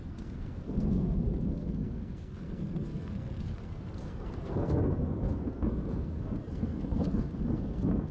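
Rain falling during a thunderstorm, with thunder rumbling low. The rumble swells about half a second in and again about halfway through.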